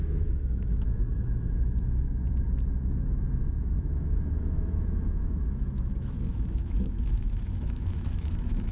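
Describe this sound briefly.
Car driving on a country road, heard from inside the cabin: a steady engine and road rumble.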